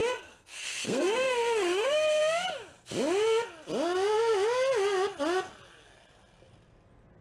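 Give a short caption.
Small air-powered grinder with an abrasive wheel whining in several runs, its pitch dipping and recovering as the wheel is pressed against the steel crankshaft output shaft of a small engine to grind off high spots.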